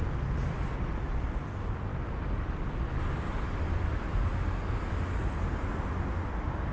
Triest, Via dell'Istria, Italy - traffic tunnel drone
tube resonances in the traffic tunnel below Via dell'Istria. The intense and almost violent drone at this place creates a sonic isolation to the listener, with strong physical impact.
(SD702, DPA4060)
Trieste, Italy, 6 September 2013